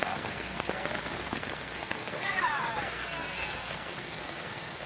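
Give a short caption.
Steady rain falling on grass, gravel and pavement, an even hiss.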